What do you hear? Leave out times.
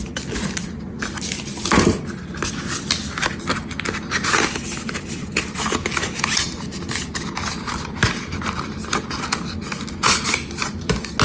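Clear plastic packaging bag crinkling and being torn open by hand.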